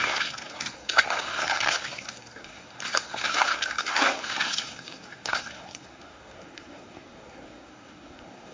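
Water splashing and trickling as hands scoop and slosh in a shallow stream. It comes in several loud bursts through the first five or six seconds, then dies down to a faint trickle.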